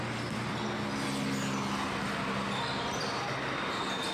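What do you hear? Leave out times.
Basketball game sounds: a ball bouncing on the concrete court with scattered short knocks, over the low murmur of the court.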